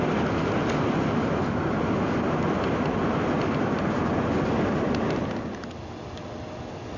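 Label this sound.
car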